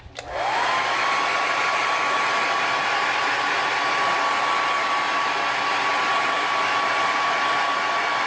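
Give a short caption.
Airbrush spraying white paint onto a wooden lure in short hissing spurts over a steady low hum.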